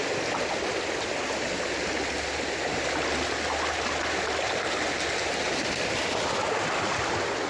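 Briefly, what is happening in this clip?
Shallow creek flowing over a gravel bed: a steady rush of running water, with a few sharp clicks.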